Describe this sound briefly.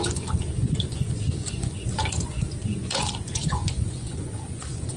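Water dripping and splashing into a shallow basin as live fish are shaken out of a bamboo fish trap, with short splashes of catfish thrashing in the water.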